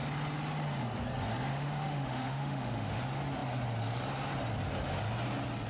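Heavy truck engines straining under load in a truck tug-of-war, the engine pitch surging up and down several times and then holding steady near the end.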